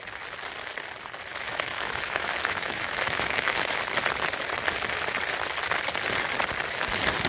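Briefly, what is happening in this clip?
Rain falling on a Vango tent's flysheet, heard from inside the tent as a dense, steady hiss of countless small drop hits.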